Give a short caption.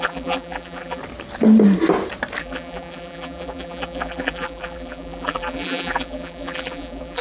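Close-miked eating sounds.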